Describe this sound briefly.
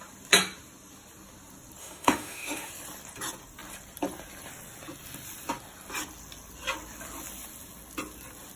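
A steel spatula stirs thick sweet potato and jaggery halwa in a nonstick pan, mixing in fried cashews. It knocks and scrapes against the pan.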